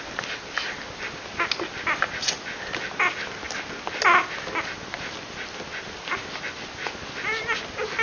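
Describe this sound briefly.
Newborn Rhodesian Ridgeback puppies nursing: many small wet suckling smacks and clicks, with short high squeaks and grunts.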